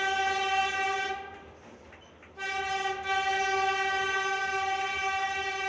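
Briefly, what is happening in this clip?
New York City subway train horn sounding two long blasts of one steady tone.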